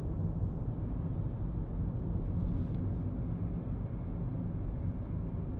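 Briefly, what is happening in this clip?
Car driving at motorway speed: steady rumble of tyres and engine.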